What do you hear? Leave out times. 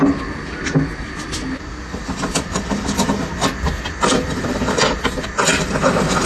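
Socket wrench on a long extension working bolts on an aluminium automatic transmission case: irregular sharp metallic clicks and knocks.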